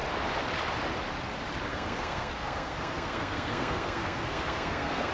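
Seashore ambience: a steady rush of wind and surf.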